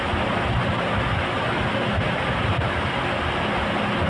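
Steady faint hiss of room tone, with a couple of soft low bumps about two and three seconds in.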